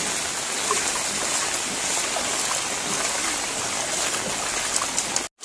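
Steady rain with running floodwater, an even wash of water noise. The sound cuts out briefly near the end.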